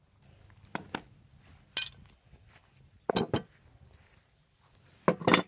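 Heavy rusty steel pipe wrench and slip-joint pliers clanking as they are set down on a table, in four short clusters of clanks about a second or two apart.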